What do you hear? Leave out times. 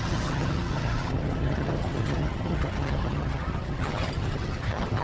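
Toyota Tacoma pickup driving slowly over a rough, potholed gravel road, a steady low rumble of engine and tyres.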